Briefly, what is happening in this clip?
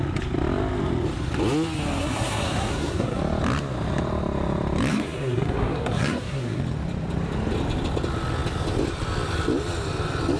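ATV engine running and being revved.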